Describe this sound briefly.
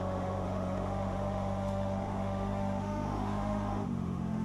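Honda Grom's 125 cc single-cylinder engine running at a steady pitch under way.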